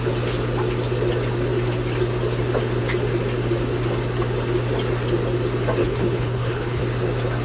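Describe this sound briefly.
Aquarium equipment running: a steady low hum with water trickling and splashing into the tank, and a few faint clicks.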